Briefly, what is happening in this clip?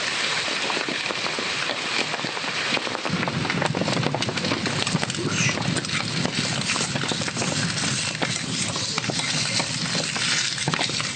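Steady rain falling on the forest floor and tarp.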